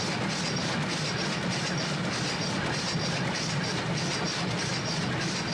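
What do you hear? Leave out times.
Steam locomotive running along the track, heard close to its driving wheels and rods: a steady loud noise with a fast, even rhythmic beat.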